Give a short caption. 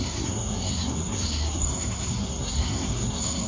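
Night insect chorus.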